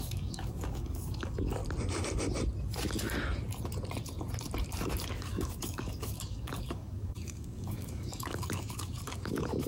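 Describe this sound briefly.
Golden retriever puppy licking and chewing a lemon wedge: a steady run of irregular licking smacks and chewing clicks.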